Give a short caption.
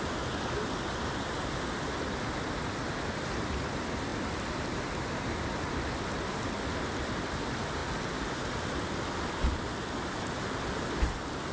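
Fast-flowing mountain stream rushing over rocks in a stone channel, a steady loud wash of water.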